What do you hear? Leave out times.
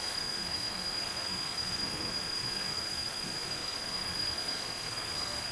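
Steady cockpit drone of a Cessna 172 cruising with engine and propeller at constant power: an even hiss of engine and airflow over a low hum, with a thin steady high whine on top.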